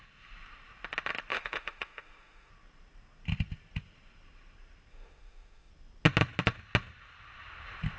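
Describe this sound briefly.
Fireworks going off in clusters of sharp bangs as shots launch and burst.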